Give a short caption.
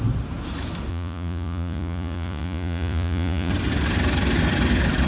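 Automatic tunnel car wash equipment working over the car, heard from inside the cabin.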